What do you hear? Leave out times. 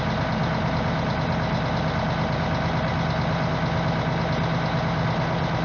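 The six-cylinder turbo diesel (Mack EM6-285) of a 1985 Mack DM600 dump truck, idling steadily.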